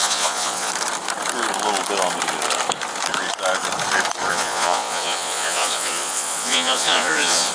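Steady hiss of rain on a police body camera, with a few sharp clicks and knocks from handling and muffled voices in between.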